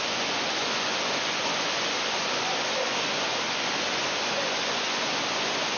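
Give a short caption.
Waterfall plunging about 35 metres into a river pool: a loud, steady rush of falling water.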